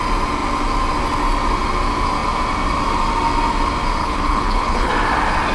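Blade Nano QX FPV micro quadcopter motors and propellers buzzing steadily in flight, with a slight shift in pitch about four and a half seconds in.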